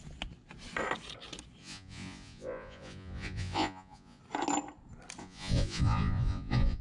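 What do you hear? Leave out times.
Small metal clinks and scrapes of a homemade IPR tool, a collar cut from an impact socket, being worked onto the IPR valve of a 7.3 L Power Stroke diesel, with hand rustling in between.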